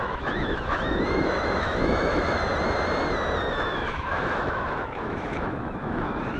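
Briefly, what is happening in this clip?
Airflow rushing over the microphone of a small keychain camera riding on a hand-launched glider in flight, with a whistle that rises and falls in pitch several times.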